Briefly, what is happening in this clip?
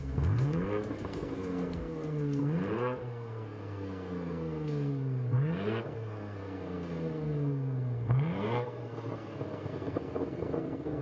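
BMW G80 M3's twin-turbo S58 straight-six free-revving through an AWE Tuning SwitchPath exhaust. About nine sharp blips climb quickly in pitch and fall slowly back toward idle, with several coming in quick succession in the later part.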